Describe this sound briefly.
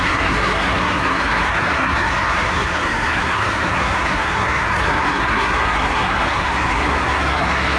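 Steady low rumble of a motor vehicle.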